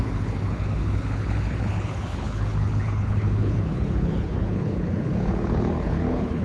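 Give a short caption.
Road traffic: vehicle engines running and passing in a steady low rumble.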